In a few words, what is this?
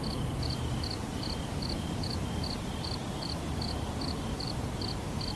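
insect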